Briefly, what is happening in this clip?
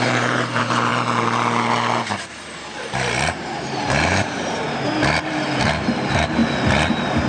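Valmet farm tractor's diesel engine under full load pulling a weight-transfer sled, running steadily at high revs.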